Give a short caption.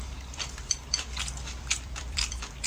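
Close-miked chewing and biting of a mouthful of stir-fried greens, shrimp and rice, with many quick wet mouth clicks and crunches.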